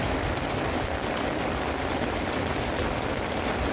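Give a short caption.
Steady rain falling on stony, muddy ground.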